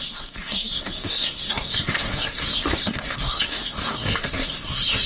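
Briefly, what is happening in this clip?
Small birds chirping on and off, with a few sharp knocks.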